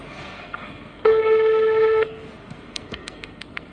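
A telephone tone on an outgoing call sounds steadily for about a second, then a quick run of faint clicks follows.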